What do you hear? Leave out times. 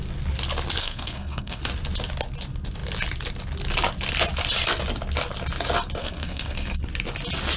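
Clear plastic shrink wrap being torn and peeled off a trading-card box, crinkling in irregular crackles throughout.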